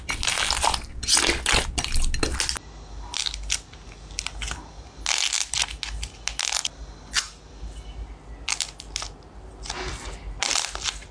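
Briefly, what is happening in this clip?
Hands stretching, folding and squeezing slime, making sharp pops and crackles.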